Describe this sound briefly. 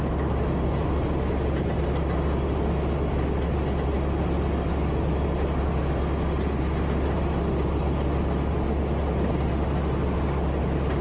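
Cat D8K crawler dozer running steadily under load as it plows snow: the diesel engine's steady low drone together with the running of its steel tracks.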